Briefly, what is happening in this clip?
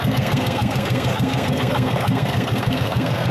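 Small river boat's engine running steadily and loud from on board, with an even, rapid pulse.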